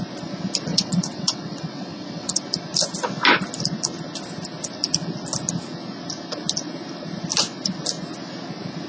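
Scattered, irregular key clicks as fingers press across a newly fitted HP 6530b laptop keyboard, seating it in place, with two louder clicks about three and a half and seven and a half seconds in.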